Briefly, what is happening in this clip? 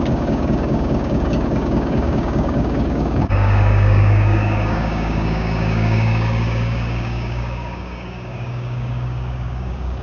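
Diesel engine of a JCB backhoe loader running steadily.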